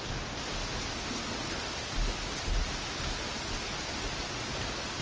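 Steady rain falling, an even hiss with a few soft low thumps.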